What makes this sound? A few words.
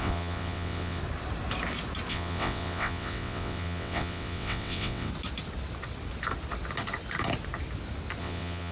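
cat eating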